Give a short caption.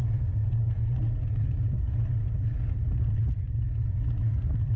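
Wind buffeting the microphone of a handlebar-mounted action camera on a moving road bike: a loud, steady, low rumble.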